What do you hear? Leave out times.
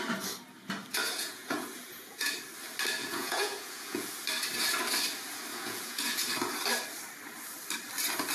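A ladle stirring potatoes in a large aluminium pot.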